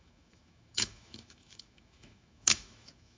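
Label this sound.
slime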